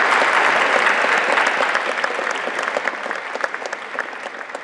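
Audience applause, loud at first and steadily dying away, leaving a few separate claps near the end.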